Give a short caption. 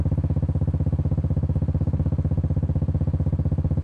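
Royal Enfield 350 single-cylinder motorcycle fitted with a SANS Flat Head Black aftermarket silencer, running under way with a clear mix of bass and thump from the exhaust that is not harsh and has no popping. The engine note breaks briefly a few times as the bike is shifted up through the gears to fourth.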